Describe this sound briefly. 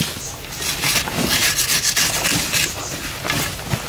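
Short-handled digging tools chopping and scraping into dry, crumbly earth, with clods breaking and soil falling in quick, irregular strokes.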